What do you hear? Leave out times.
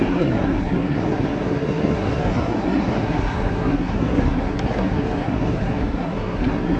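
Mitsubishi Pajero Sport driving on a snow-covered road, heard from inside the cabin: a steady mix of engine and tyre noise.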